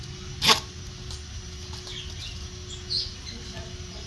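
A single sharp click a little under a second in, then a few faint, high, brief chirps over a steady low hum.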